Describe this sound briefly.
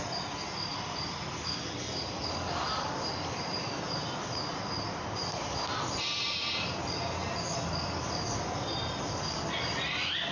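Steady insect chirping in a fine, even pulse, with a few short bird calls over it, one of them sweeping upward.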